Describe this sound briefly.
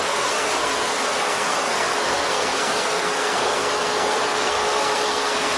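Kubota ER470 combine harvester running at close range while cutting lodged rice: a loud, steady mechanical drone of engine and harvesting works.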